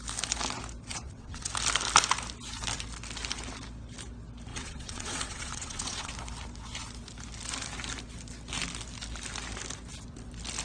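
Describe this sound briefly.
Slime being squeezed, kneaded and pulled apart by hand: a dense, irregular crackling.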